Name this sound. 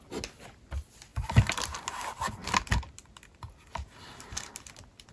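stamping platform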